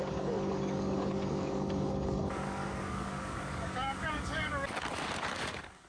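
Motorboat engine running steadily at speed, with rushing wind and water noise. Brief high voices come in about three and a half seconds in, and the sound drops away suddenly at the end.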